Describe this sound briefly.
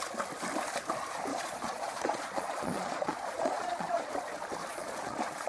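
Water splashing and trickling in a paddling pool, with faint voices in the background.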